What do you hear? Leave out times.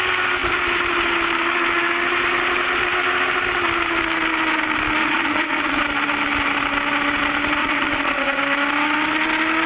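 Race motorcycle's engine running hard at high revs over a steady rush of wind.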